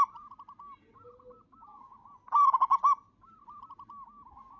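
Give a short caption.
Local zebra dove (perkutut) singing.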